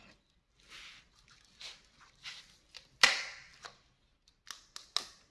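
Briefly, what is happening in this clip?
Molded-case earth-leakage circuit breakers snapping open one after another as a live wire is touched to them in a leakage-sensitivity test, with lighter clicks and handling scrapes in between.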